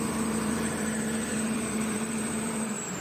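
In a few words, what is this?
excavator engine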